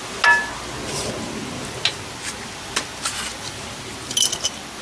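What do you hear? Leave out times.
Metal brake parts knocking together as a disc brake caliper is fitted over the pads and rotor: four sharp clinks.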